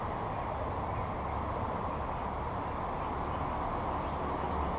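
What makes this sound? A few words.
ambient noise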